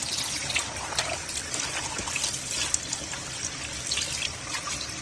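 Water trickling and running steadily, with a few faint clicks.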